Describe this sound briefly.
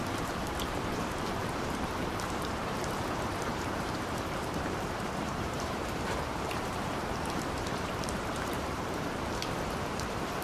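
Steady rain, with individual drops ticking sharply here and there.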